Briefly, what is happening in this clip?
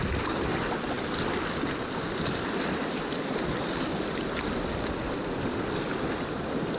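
Rushing river rapids around a kayak, with wind buffeting the microphone.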